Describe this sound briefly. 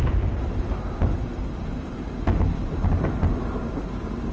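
Aerial fireworks shells bursting overhead.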